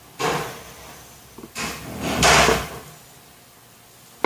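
Handling noise from fingers tying and pulling tight a knot in PE braided fishing line: several soft swishes of the braid rubbing through the fingers, then two quick snaps near the end.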